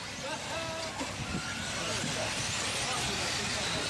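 Electric short-course RC truck running on the dirt track: a hiss of tyres and motor that grows louder toward the end.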